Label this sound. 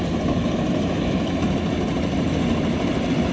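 combine harvester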